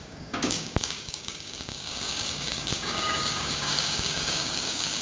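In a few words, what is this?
MIG welder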